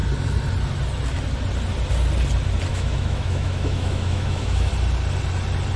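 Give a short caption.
Scania G500's 13-litre straight-six diesel idling steadily, a deep even rumble.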